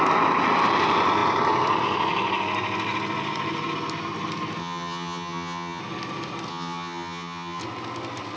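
Dapol Class 68 model locomotive's sound decoder playing a JMC Class 68 diesel engine sound through its EM2 speaker, fading as the locomotive pulls away, with light clicking from the wagon wheels on the track.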